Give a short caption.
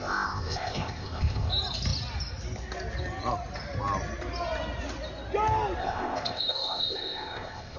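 Basketball bouncing on a hardwood gym court during play, with a steady background of voices in the large hall.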